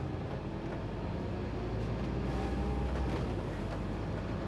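Scania OmniCity single-deck bus on the move, heard from inside the passenger saloon: a steady low diesel engine drone with road noise.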